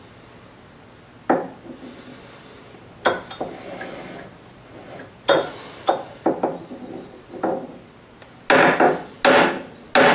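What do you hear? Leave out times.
A brass-faced hammer tapping a workpiece held in a lathe chuck, nudging it into center against a dial indicator.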